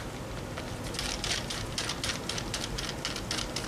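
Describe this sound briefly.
00 Phillips precision screwdriver backing tiny screws out of a laptop's metal case: one sharp click.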